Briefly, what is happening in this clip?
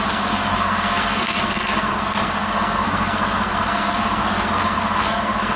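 A steady machine hum with a low drone, unchanged throughout.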